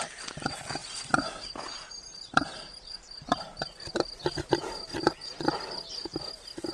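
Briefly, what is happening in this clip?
A pig eating up close to the microphone: rapid, irregular chomping and smacking.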